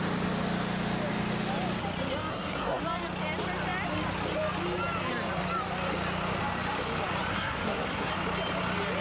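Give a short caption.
A large vehicle's engine running steadily at low speed.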